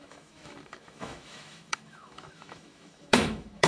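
Two loud bangs, like heavy knocking, about half a second apart near the end, after a single sharp click in the middle.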